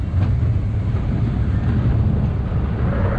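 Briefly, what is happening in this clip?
Expedition Everest roller coaster train rolling along its track with a steady low rumble of wheels on rails.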